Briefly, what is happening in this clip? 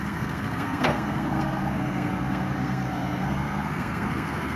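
Hitachi EX200 long-reach excavator's diesel engine running steadily, its note shifting up and down several times as the boom and bucket work. Brief sharp knocks come now and then.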